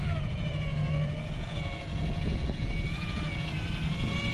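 Electric motor and geared drivetrain of a Traxxas TRX-4 RC crawler whining as it crawls through loose sand, the pitch rising and falling with the throttle over a low, rough rumble.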